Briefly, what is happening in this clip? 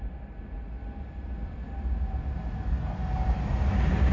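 Avanti West Coast Class 390 Pendolino electric train passing through at speed.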